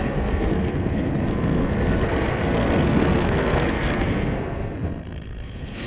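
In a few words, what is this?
wind noise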